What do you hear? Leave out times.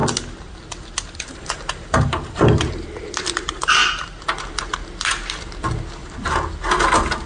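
Cockatiels pecking at a seed stick and the loose seed under it: an irregular run of small, sharp beak clicks and seed-cracking taps.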